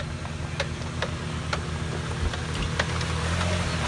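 Toyota FJ Cruiser's 4.0-litre V6 running at low revs as the truck crawls past through mud, a steady low hum with scattered sharp clicks.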